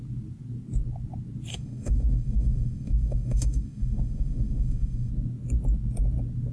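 Computer keyboard keystrokes and mouse clicks: irregular small clicks with dull low thuds, over a steady low hum.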